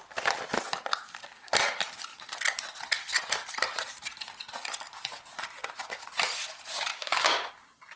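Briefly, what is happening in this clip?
Cardboard packaging handled close to the microphone: the box slides, its flaps open, and card creases and crinkles in irregular bursts with sharp little clicks and short pauses.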